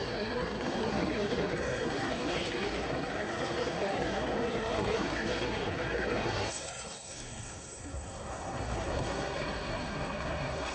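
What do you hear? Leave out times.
Freight train's railcars rolling past with steady wheel-on-rail noise, and high-pitched wheel squeals at several pitches that come and go.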